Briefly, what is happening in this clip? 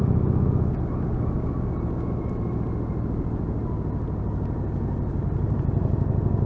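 Kawasaki VN800 Drifter's 805 cc V-twin engine running while under way.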